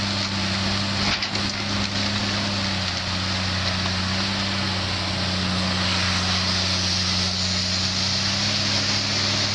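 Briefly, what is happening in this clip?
Komatsu PC300 hydraulic excavator's diesel engine running steadily through a dig, swing and dump cycle, its hum shifting slightly in pitch as the load changes. A few faint knocks of coal and rock are heard over it.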